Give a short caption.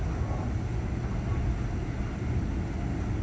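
Suin–Bundang Line electric commuter train running, heard from inside the carriage as a steady low rumble.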